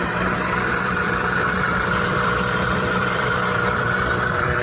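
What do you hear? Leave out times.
Boat's outboard motor running steadily under way with water noise, shifting speed a couple of times.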